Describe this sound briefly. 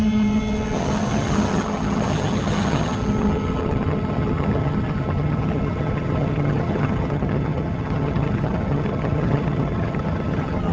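E-flite Opterra flying wing's electric motor and pusher propeller, heard from the onboard camera. It spools up quickly to a steady drone.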